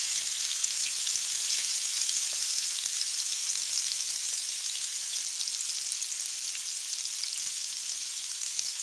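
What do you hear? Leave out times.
Sliced onions frying in butter and beef drippings in a hot nonstick pan: a steady, crackling sizzle that eases off gradually as the cold onions take the heat.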